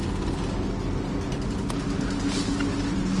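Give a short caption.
An engine running steadily with a deep hum.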